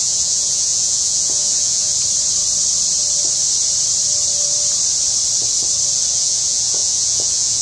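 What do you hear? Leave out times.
Steady chorus of insects, a continuous high-pitched shrill drone that holds without pulses or breaks.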